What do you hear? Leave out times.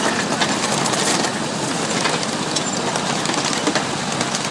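Ride-on miniature train running along its track: a steady hum with scattered clicks and clatter from the cars rolling over the rails.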